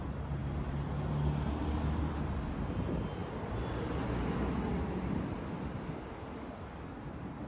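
Street traffic: motor vehicles passing with a low engine hum, swelling twice and easing off about six seconds in.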